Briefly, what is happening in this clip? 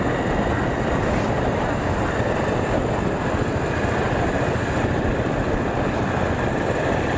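Steady rush of wind and road noise on a camera riding on a moving Bajaj Pulsar 220F motorcycle, with the bike running underneath.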